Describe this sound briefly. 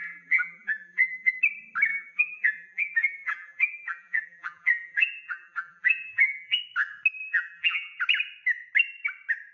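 Yellow-vented bulbul (trucukan) singing in the fast, unbroken 'ropel' style.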